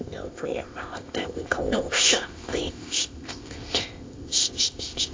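Soft close-microphone whispering in short breathy hisses, several in quick succession near the end, with a few faint clicks.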